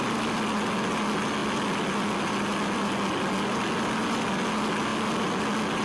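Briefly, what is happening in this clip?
Tamiya Wild Willy 2 RC truck driving, heard from its onboard camera: a steady whine and hum of its electric motor and gearbox, with tyre noise, holding an even pace throughout.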